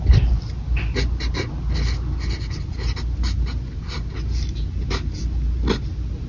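Pencil writing on a sketchbook page: a faint run of short, quick scratching strokes of handwriting.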